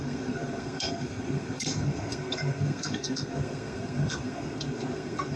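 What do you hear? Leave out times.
Irregular small metallic clicks and ticks from a stubby screwdriver working the terminal screws on a Hobart mixer's motor terminal block, with wires being handled.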